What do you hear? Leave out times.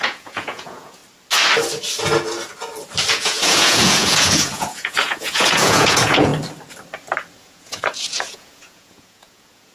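Sheets of paper rustling and being handled close to the microphone as one handwritten sign is swapped for another, with knocks against the camera.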